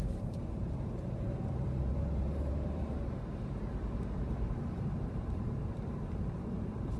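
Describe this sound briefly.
Car driving in city traffic, heard from inside the cabin: a steady low rumble of engine and tyre noise.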